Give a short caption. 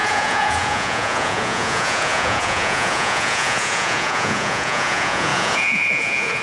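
Steady crowd noise from spectators in an ice hockey rink, a dense wash of voices and shouting over the play.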